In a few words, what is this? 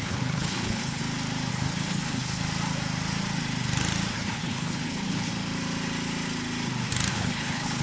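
tractor engine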